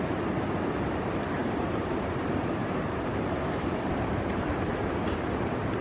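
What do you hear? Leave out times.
Steady rush of ocean surf and wind on the microphone, even and unbroken.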